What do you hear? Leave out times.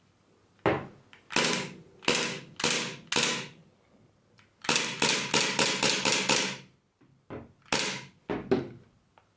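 Gas blowback airsoft pistol in a RONI carbine conversion kit firing: several single shots.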